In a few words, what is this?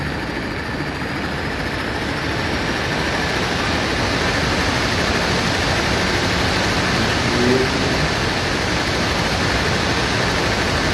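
microphone hiss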